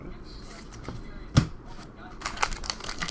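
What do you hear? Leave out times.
A few sharp clicks of trading cards being handled.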